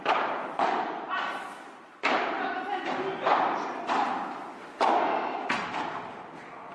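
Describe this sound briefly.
Padel rally: solid rackets striking the ball again and again.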